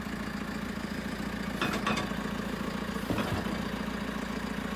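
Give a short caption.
JCB 3CX backhoe loader's four-cylinder diesel engine idling steadily.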